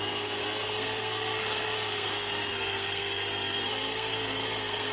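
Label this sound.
chainsaw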